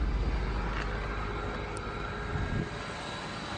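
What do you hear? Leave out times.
Acura Integra's four-cylinder engine idling steadily just after a start.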